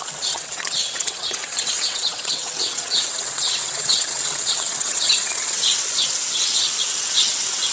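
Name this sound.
simmering curry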